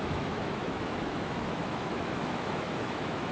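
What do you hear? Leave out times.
Ocean surf breaking on a rocky shore, heard from high above as a steady, even wash in which no single wave stands out.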